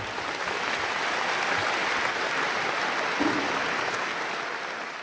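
Live audience applauding: dense, even clapping that holds steady and begins to die down near the end.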